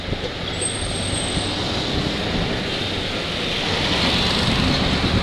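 Road traffic passing on a wet road: engines and tyre noise. A truck hauling a shipping container goes by in the second half, making the rumble louder.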